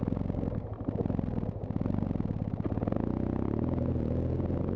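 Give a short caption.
BMW R1200GS boxer-twin engine running under way on a dirt trail.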